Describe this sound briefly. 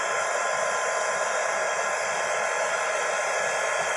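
Craft heat tool (embossing heat gun) running steadily: a constant rush of hot air with a steady motor whine. It is heat-setting a puffy texture medium on a chipboard piece.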